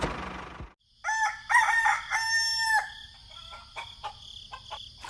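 A rooster crowing once, one long call starting about a second in. Before it, a noisy mechanical sound cuts off about half a second in, and a steady high background tone with scattered clicks follows the crow.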